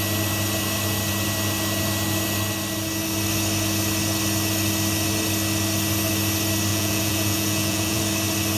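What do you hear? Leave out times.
Numatic Henry cylinder vacuum cleaner running steadily.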